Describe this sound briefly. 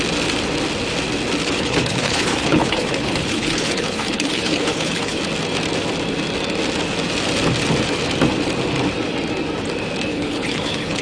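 Steady rumble of a passing freight train's cars mixed with rain falling on the car's roof and windshield.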